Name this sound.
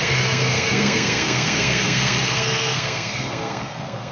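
machine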